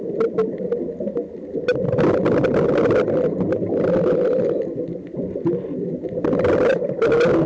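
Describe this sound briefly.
Muffled underwater sound picked up by a camera over a reef.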